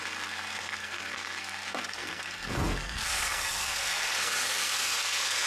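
Fried rice sizzling in a hot pan, with a knock about two and a half seconds in, after which the sizzle gets louder.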